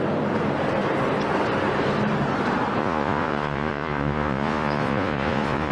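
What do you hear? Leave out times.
Long-reach demolition excavator (Volvo EC 700 B) running steadily, its Volvo D16 diesel and hydraulics working under load as the attachment breaks concrete. Scattered small cracks.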